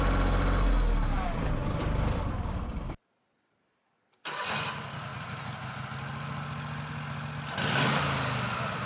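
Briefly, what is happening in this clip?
Compact loader tractor's engine running steadily and loudly close by, heard from the driver's seat while the tractor carries a log.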